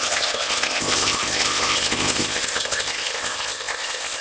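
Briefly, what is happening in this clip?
Water trickling and gurgling steadily as it spills through a beaver dam of sticks and mud into a small pool.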